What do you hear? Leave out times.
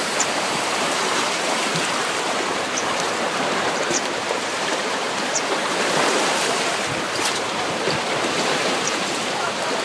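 Small wind-driven waves lapping on a lake shore: a steady wash of water.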